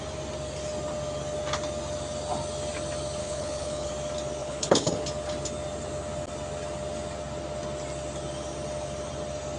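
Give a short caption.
TIG welding arc running steadily on a 3-inch stainless steel pipe joint during the root pass, a constant-pitched hum over a low drone of site machinery.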